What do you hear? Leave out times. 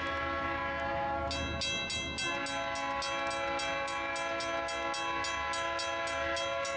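Freight locomotive air horn sounding long blasts with short breaks as the train approaches the crossing.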